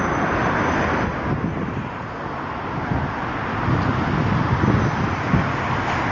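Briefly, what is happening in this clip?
Bombardier CR4000 electric trams running along street track: a steady rumble of wheels on rail mixed with town traffic noise.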